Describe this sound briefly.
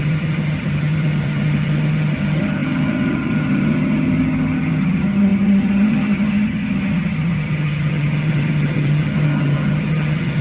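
Car engine at speed on a circuit, heard from on board, its note climbing and falling over and over as the car accelerates and the driver shifts or lifts, over a steady rush of wind and road noise.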